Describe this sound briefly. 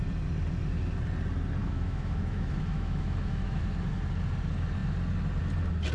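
UAZ off-road vehicle driving with its engine running steadily, pulling a broken all-terrain vehicle on a tow strap.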